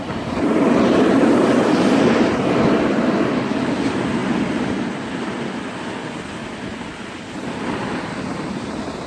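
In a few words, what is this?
skiing wind noise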